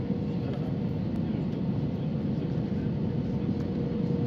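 Airbus A320 cabin noise on final approach, a steady roar of airflow and engines heard through the fuselage, with a steady hum-like tone running through it.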